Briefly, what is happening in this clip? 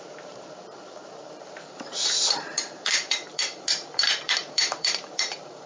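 A spoon clinking and scraping against a small glass dish as almond butter is scraped out into a pot of soup.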